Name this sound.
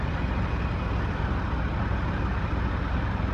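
truck engine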